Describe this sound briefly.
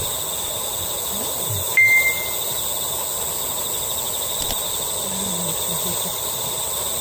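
Outdoor evening ambience by a lake.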